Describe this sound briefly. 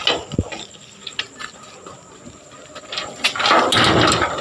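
A metal grille gate rattling and clanking as it is handled and opened.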